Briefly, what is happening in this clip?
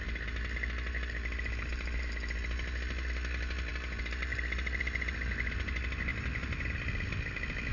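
An engine running steadily at an even pace.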